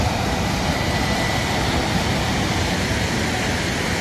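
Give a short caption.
Ocean surf breaking and washing up on a sandy beach.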